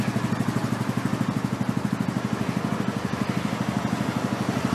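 Honda Forza X scooter's single-cylinder four-stroke engine idling through an aftermarket muffler, a steady even pulse of about ten beats a second.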